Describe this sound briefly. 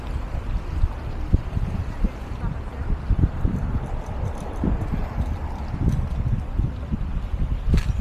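Footsteps on a stone-paved promenade with irregular knocks, under an uneven low rumble of wind on the microphone, with faint voices in the background.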